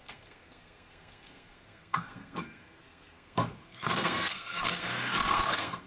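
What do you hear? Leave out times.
National 12V cordless drill-driver running under load, driving a screw into a steel square tube.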